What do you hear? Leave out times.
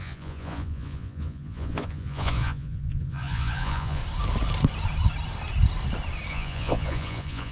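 A cast and retrieve with a fishing rod and reel.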